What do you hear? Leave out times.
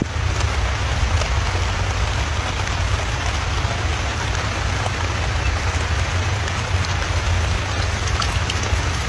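Steady rain falling, an even hiss with faint scattered drop ticks, over a constant low rumble.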